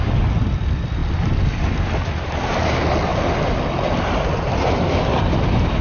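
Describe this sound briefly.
Wind buffeting the microphone in a steady low rumble, with waves washing and splashing against rocks.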